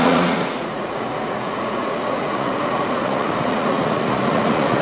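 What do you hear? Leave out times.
Class 168 'Clubman' diesel multiple unit's underfloor diesel engines running with a steady drone and hiss as the train moves along the platform.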